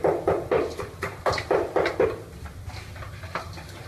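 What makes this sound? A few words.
cleaver chopping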